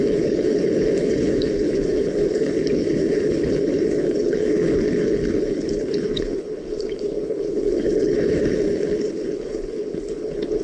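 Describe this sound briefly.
Steady, muffled rush of water, with scattered small ticks of drops over it.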